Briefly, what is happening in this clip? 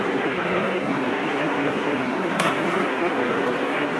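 Steady rush of a rocky river's current flowing.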